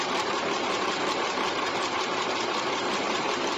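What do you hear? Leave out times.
Automatic chewing gum machine running steadily: a loud, continuous mechanical noise that does not stop or change.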